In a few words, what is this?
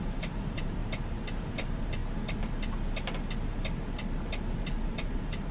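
turn signal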